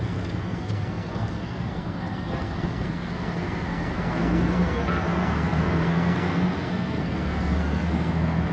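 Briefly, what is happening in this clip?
Street traffic: a steady low engine hum from a nearby motor vehicle over road noise.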